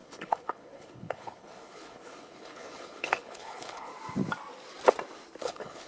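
Footsteps through long grass and debris: irregular snaps, clicks and crunches of dry stems and rubble underfoot, with a duller thud about four seconds in.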